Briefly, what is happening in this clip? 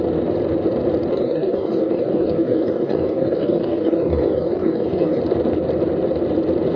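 Steady wind rush and tyre-on-tarmac road noise from a road bike in motion, picked up through a bike-mounted action camera, with a steady low drone underneath.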